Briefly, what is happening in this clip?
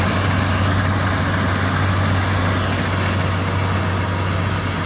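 Kubota rice combine harvester running steadily under load while cutting and threshing rice. Its diesel engine drones with a high steady whine from the machinery on top.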